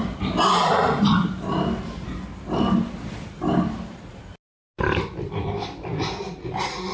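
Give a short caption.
Domestic pigs in a pen grunting on and off.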